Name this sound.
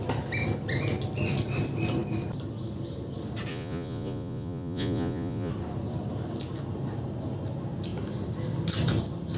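bird, eating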